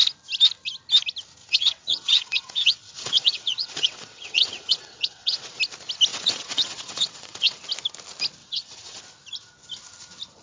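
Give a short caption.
Baby chicks and ducklings peeping.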